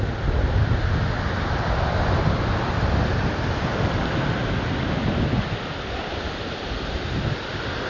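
Ocean surf washing onto the beach, with wind buffeting the microphone in a heavy low rumble that eases somewhat about five and a half seconds in.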